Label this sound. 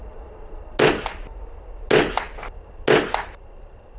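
rifle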